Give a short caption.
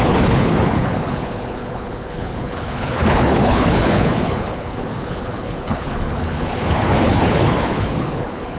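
Sea surf.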